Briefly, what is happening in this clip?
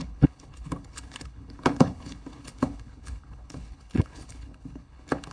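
Thin origami paper crinkling and rustling under the fingers as it is creased, pressed flat and locked together, with many short, irregular ticks and taps.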